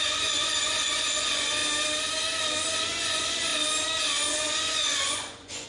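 Steady mechanical whine from a running motor, holding a few pitches with a slight waver, fading out about five seconds in.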